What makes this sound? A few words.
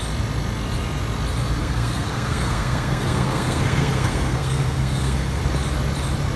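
tractor engine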